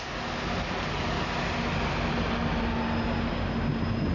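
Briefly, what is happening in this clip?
GO Transit diesel locomotive running steadily, a low engine hum.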